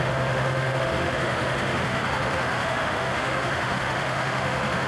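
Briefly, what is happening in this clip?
A few light clicks.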